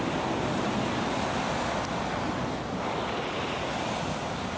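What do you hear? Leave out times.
Loud, steady rushing noise of wind buffeting the microphone, mixed with vehicles passing on a hail-slushed highway.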